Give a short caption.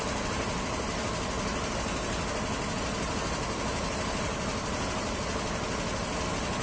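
Wooden cargo boat's inboard engine running steadily under way at sea, a loud, even drone.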